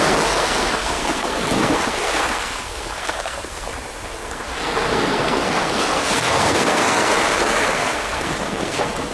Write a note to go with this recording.
At the beach, Sound of the waves, Zoom H6 +Rode NT4